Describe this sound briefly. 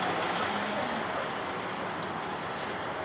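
Safetran mechanical crossing bells at a railroad grade crossing, striking rapidly and evenly as the crossing warns of an approaching train and the gates come down.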